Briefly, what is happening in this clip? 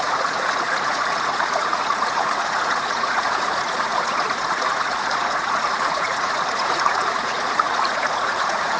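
Small creek running steadily, its water spilling down a short rock chute into a shallow pool.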